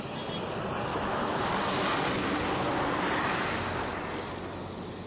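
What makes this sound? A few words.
engine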